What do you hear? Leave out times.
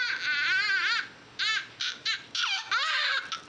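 Newborn baby, about two and a half minutes old, crying in repeated wavering wails with short breaks between them.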